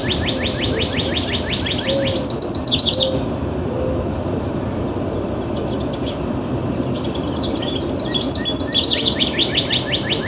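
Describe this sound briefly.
A house wren and a northern cardinal singing in turn.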